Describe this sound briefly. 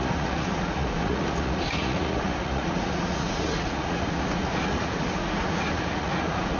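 Volvo FH lorry moving slowly along a rough farm track, heard from inside the cab.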